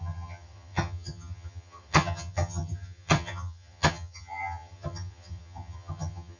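Computer keyboard being typed on: irregular, quiet keystroke clicks, starting about half a second in.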